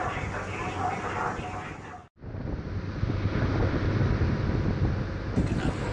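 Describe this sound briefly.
A fishing tug running through rough water: a steady low engine hum under rushing spray and wind noise on the microphone.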